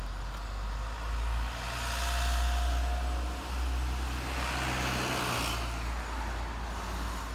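Road traffic: a deep engine rumble with vehicles going by, swelling twice, about two and five seconds in.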